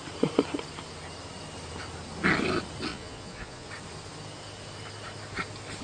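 Puppies playing, giving two short high yips about half a second in and a louder yap about two and a half seconds in, with a few faint squeaks later.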